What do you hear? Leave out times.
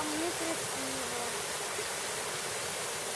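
The Caledonia waterfall, a small mountain waterfall, rushing loudly and steadily.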